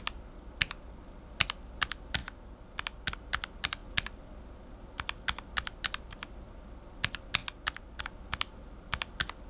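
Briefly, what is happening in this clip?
Lubed linear mechanical keyboard switches (Cherry retooled bottom housings, Revo White stems and springs, Tribosys 3204 lube, each under a different top housing) pressed with one finger in quick runs of several keystrokes, with short pauses between runs. Each press gives a soft clack as the stem bottoms out and returns.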